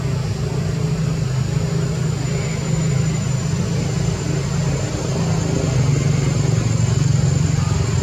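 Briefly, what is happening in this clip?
Steady low rumble like a running engine, with a thin, steady high-pitched whine above it.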